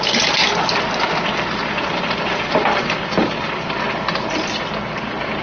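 Ground venison and tomatoes sizzling in a stainless steel stockpot on medium-high heat, a steady frying hiss that flares up briefly about half a second in. A few light knocks come around two and a half to three and a half seconds in as containers touch the pot.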